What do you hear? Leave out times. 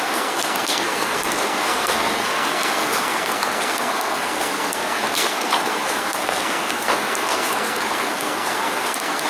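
Waterfall's falling water splashing into its pool: a steady hiss with many small sharp splashes and drips scattered through it.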